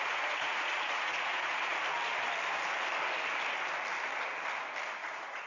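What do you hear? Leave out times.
Applause from the senators' benches in a legislative chamber.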